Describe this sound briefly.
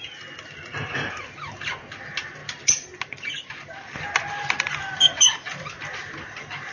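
Pet budgerigars chirping in short, scattered calls.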